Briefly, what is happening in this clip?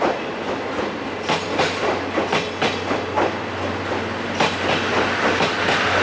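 EF65 electric locomotive pulling away with a train of blue passenger coaches.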